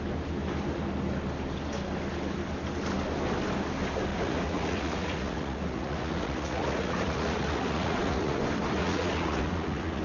Noordelijk havenhoofd, Den Haag, Niederlande - Scheveningen waves